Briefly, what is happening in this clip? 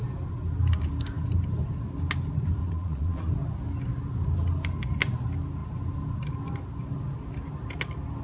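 Scattered small clicks and taps of hands working inside a laptop: cables and connectors unplugged from the motherboard and parts handled on the chassis, over a low steady hum.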